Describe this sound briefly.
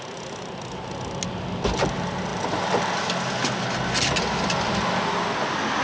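Car engine and road noise heard from inside the cabin while the car moves slowly through a checkpoint lane.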